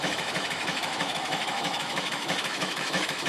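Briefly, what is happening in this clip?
Allen single-cylinder steam engine running steadily on boiler steam: a rapid, even exhaust beat over a steady hiss of steam.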